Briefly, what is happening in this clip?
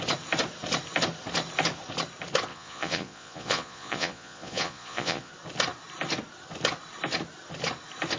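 Fischertechnik grasshopper half-beam model engine running on compressed air.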